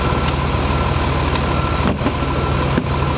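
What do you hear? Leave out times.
Cordless nailer firing nails into OSB wall sheathing: sharp shots at irregular intervals.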